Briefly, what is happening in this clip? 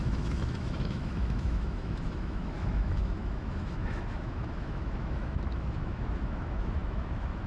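Steady wind rumble on the microphone over city traffic noise.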